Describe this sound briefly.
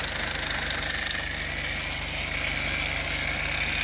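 A motor-driven stone-cutting rig cutting into rock, with a loud, continuous grinding whine that wavers up and down in pitch over a steady engine drone.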